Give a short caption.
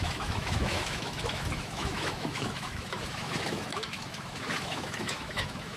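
Wind on the microphone over open water with water sounds, and scattered short clicks and taps as hands work a small metal fitting.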